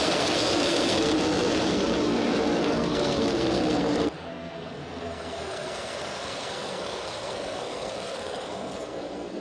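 A pack of NASCAR Cup Series stock cars racing past, their V8 engines a very loud, steady drone. About four and a half seconds in it drops suddenly to a quieter drone as the pack runs farther down the track.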